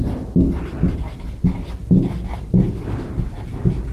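Marker pen writing on a whiteboard: a run of short, irregular strokes, about three a second.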